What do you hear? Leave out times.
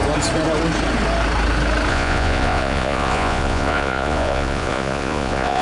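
Street noise with a steady low engine rumble, as of idling vehicles, under many voices talking over one another.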